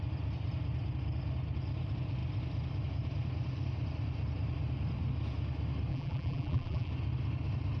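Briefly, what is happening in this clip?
GEU40 diesel-electric locomotive's engine running with a steady low throb as it pulls away and draws slowly nearer, growing a little louder.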